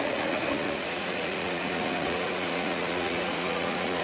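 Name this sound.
blender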